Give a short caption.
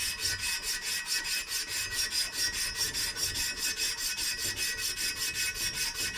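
Abrasive sand cloth pulled back and forth around a copper pipe, shoeshine-style, in quick, even rasping strokes that clean the copper for soldering.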